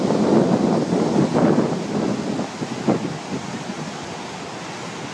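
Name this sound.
wind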